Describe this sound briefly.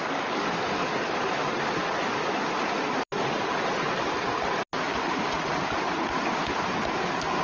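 Shallow stream rushing steadily over rocks, with intermittent dull knocks of a wooden pestle pounding chilies and herbs in a wooden mortar.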